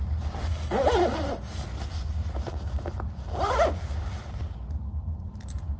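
Zipper of a Columbia puffer jacket being pulled, in two short rasping strokes: one about half a second in and another about three and a half seconds in.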